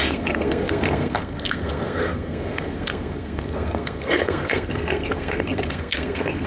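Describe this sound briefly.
A person biting and chewing shell-on prawns from a seafood boil, with crunching and many short clicks and cracks of shell scattered throughout.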